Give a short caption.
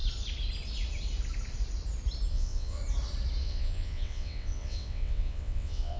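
Forest birdsong.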